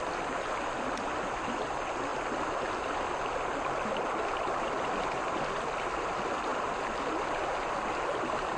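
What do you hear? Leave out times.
River water flowing steadily over shallows in a constant rush.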